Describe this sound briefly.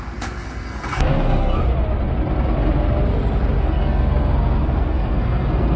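Universal 650 tractor's diesel engine running steadily.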